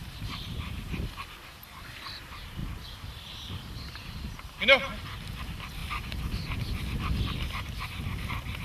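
Doberman panting as it heels beside its handler, over a low rumble. About halfway through comes the loudest sound, a single short spoken command from the handler.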